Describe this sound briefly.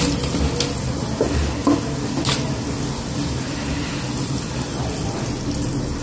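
Cut okra tipped from a plate into boiling curry gravy in a pan: a few short soft knocks and plops as the pieces and the plate edge drop in, over a faint steady low hum.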